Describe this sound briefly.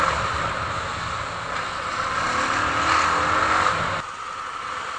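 CFMoto 250NK motorcycle ride heard from an on-bike action camera: engine running with heavy wind rush on the microphone while moving.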